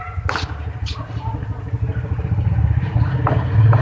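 A sharp crack about half a second in, a cricket bat striking the ball, followed by a softer knock, then more short knocks near the end, over a steady low rumble.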